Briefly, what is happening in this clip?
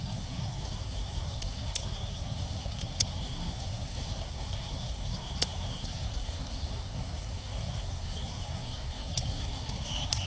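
Crickets chirping over the soft sound of a wood fire burned down to embers.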